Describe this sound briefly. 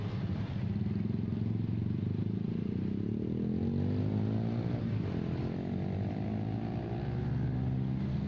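A motorcycle engine running close by.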